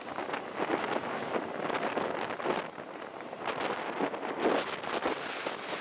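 Wind buffeting the microphone at the open window of a moving Chepe passenger train: a loud, ragged, gusty rush with the train's running noise underneath.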